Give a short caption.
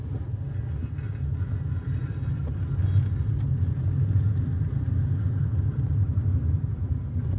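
Low, steady rumble of a vehicle driving along a street, growing a little louder as it goes.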